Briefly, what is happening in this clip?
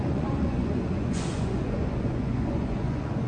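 Passenger train pulling out of a station, heard from an open coach door: a steady rumble of the wheels and running gear.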